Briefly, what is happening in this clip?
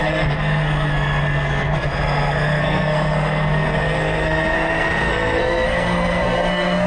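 In-cockpit sound of a Porsche 911 GT3 R's flat-six racing engine under load. The revs climb steadily through the gears, and the pitch drops sharply at each gear change.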